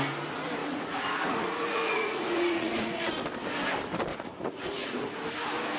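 Road traffic passing close by: a bus going past at the start, a lorry about four seconds in and a car near the end, with steady engine tones over the noise of tyres.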